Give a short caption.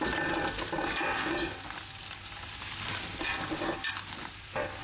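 Food sizzling and frying in a stainless steel stockpot while a wooden spoon stirs it, knocking and scraping against the pot in irregular clicks.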